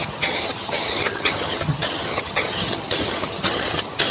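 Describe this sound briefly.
Aerosol can spraying a light dust coat of car base coat paint.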